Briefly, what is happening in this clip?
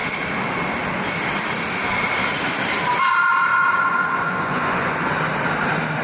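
Vintage IRT Lo-V subway train approaching through the tunnel.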